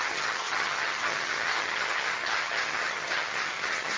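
Audience applause, many people clapping steadily after a talk ends.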